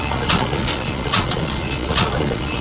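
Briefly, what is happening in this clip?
Automated armature assembly machinery running: frequent irregular clicks and clacks of pneumatic actuators and mechanisms over a steady low hum.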